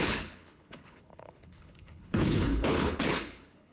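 Gunshots echoing in an indoor shooting range: one shot right at the start, then three loud shots in quick succession a little over two seconds in, each trailing off in the room's reverberation.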